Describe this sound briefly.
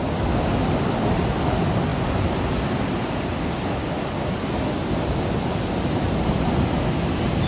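Sea waves breaking over a rocky shore: a steady rushing wash of surf that swells and eases.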